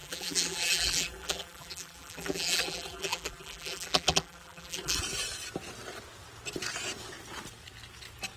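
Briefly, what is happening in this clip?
Raw parboiled brown rice being stirred into frying meat and seasonings in a pot.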